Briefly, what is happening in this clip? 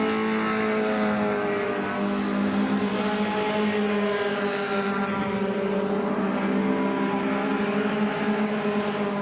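Race pickup trucks' engines at full throttle passing along the circuit, a loud, sustained engine note.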